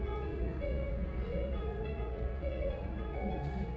Woman in fast food, Sony PCM D50 + Soundman OKM II